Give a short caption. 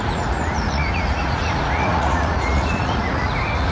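Small songbirds chirping and singing in the background, many short twittering calls scattered throughout over a steady low hiss of outdoor noise.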